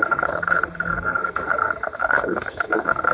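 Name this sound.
insect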